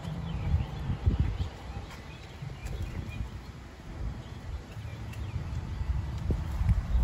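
Outdoor ambience: small birds chirping in short calls, mostly in the first half, over uneven low thumps of footsteps walking around.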